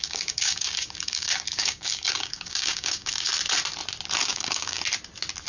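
A trading-card pack wrapper being torn open at its crimped top edge and crinkled in the hands: a dense, continuous crackling, loudest about two-thirds of the way through.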